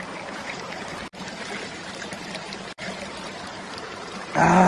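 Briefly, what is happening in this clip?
Water running steadily from a bamboo pipe spout and pouring into a shallow stream.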